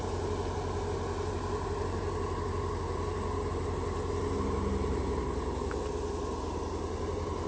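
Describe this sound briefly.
Tractor-driven Kisan Gold wheat thresher running, a loud steady drone of the tractor engine and thresher as wheat straw is fed in and threshed.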